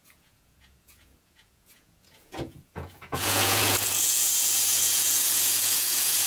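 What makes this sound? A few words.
file and belt grinder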